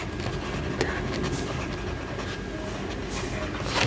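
Pencil writing on a textbook page: faint scratching of the lead on paper, in short strokes as letters are formed.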